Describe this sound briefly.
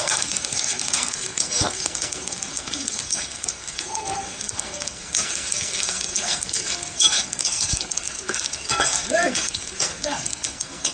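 Oil sizzling in a metal wok over a wood fire, with a flat metal spatula stirring and scraping in the pan, giving frequent short clicks over a steady faint hiss.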